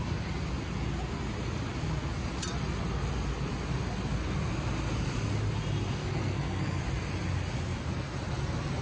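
Steady low rumble with an even hiss: meat juices and melting butter cooking on a large hot steel tawa, against road traffic.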